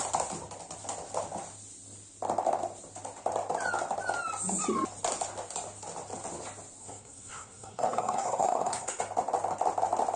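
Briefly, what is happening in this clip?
Corgi puppies tugging at toys, giving high, gliding whines and yips.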